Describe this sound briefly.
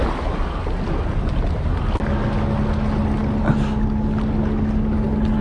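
Wind rumbling on the microphone.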